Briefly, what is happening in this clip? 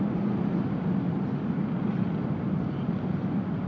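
Steady low rumble of vehicle engines and traffic, even throughout with no distinct events.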